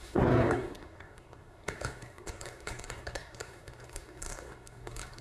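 A thump about half a second in as the upside-down drift trike is set down on the table, then faint, irregular light clicking of a screwdriver backing out the small screws of the trike's plastic rear fender.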